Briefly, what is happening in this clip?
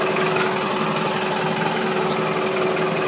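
A machine running steadily with a constant low hum.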